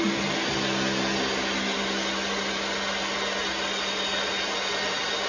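Handheld hair dryer running steadily, blowing air through hair, with a low steady motor hum under the rush of air.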